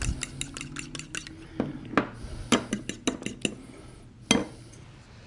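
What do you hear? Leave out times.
Irregular clinks and knocks of a utensil against a mixing bowl as egg is beaten by hand into éclair choux pastry dough.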